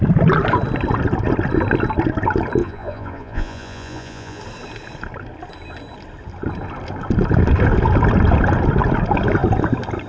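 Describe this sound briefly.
Scuba diver breathing through a regulator underwater: a short hiss on each inhalation.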